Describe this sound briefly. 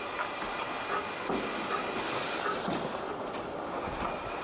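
Exmoor Steam Railway-built 12¼-inch gauge steam locomotive moving slowly, with a steady hiss of steam and irregular clicks and clanks of the wheels and running gear over the rails and points.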